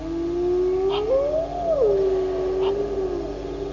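A long animal call that rises slowly in pitch, peaks about one and a half seconds in, falls back and holds before fading out. A few faint short clicks sound during it.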